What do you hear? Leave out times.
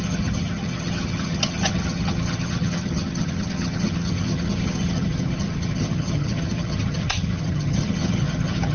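Ceiling fan running steadily: a low, even motor hum with the rush of the spinning blades.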